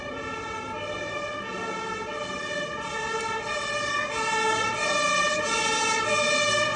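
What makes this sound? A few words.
fire engine siren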